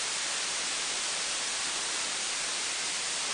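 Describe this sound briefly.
Steady, fairly loud hiss of a TL072 JFET-input op amp's own noise, amplified by a gain-of-101 test circuit, brightest in the treble. The TL072's noise is specified high, at 18 nanovolts per root hertz.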